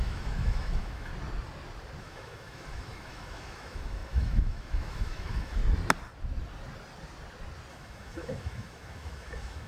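Gusting wind buffeting the microphone, with a single sharp crack of a 54-degree wedge striking a golf ball about five and a half seconds in, played as a low knockdown shot.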